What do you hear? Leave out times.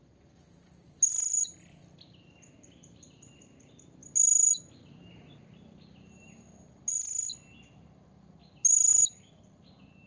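Male blue-crowned hanging parrot (serindit) calling.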